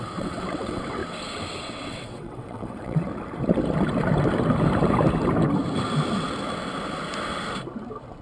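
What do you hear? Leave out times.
Scuba diver breathing through a regulator, heard underwater through the camera housing.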